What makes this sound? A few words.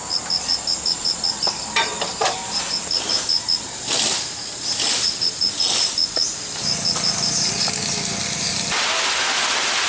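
rain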